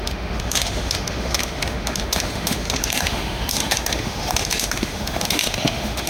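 Footsteps of a group walking over dry grass and bare earth while doing high kicks: many irregular crunching scuffs and steps, over a steady low rumble.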